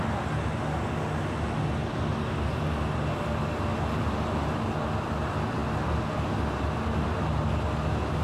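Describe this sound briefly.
Steady low outdoor rumble, like distant traffic or machinery.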